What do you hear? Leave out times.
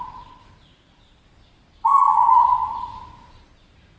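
Local-bred zebra dove (perkutut) singing in its cage.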